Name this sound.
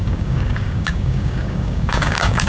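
plastic packaging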